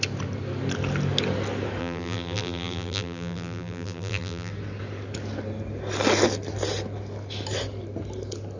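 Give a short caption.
A person eating bún bò Huế noodle soup: close-up chewing and mouth sounds.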